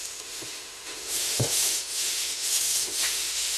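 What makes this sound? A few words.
rustling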